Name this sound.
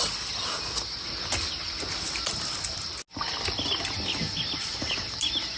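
rooster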